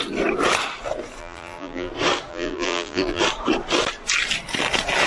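Fluffy, dry, snow-like ice being bitten and chewed: a run of crisp crunches at an uneven pace, with a longer, louder crunching bite about five seconds in.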